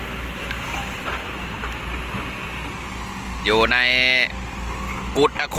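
Hydraulic excavator diesel engines running at work, a steady low drone. A man's voice speaks briefly about four seconds in and again near the end.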